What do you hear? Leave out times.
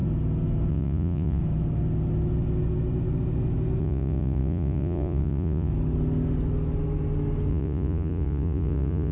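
2003 Ford Mustang Mach 1's supercharged V8 pulling the car along at a steady cruise. Its pitch holds nearly level after picking up speed.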